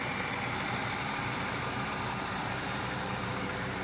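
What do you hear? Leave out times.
Massey Ferguson 385 tractor's four-cylinder diesel engine running steadily under load while it drives a wheat-straw chopper.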